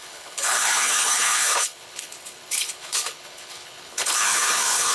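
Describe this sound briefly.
18 V cordless drill boring holes in small iroko hardwood blocks.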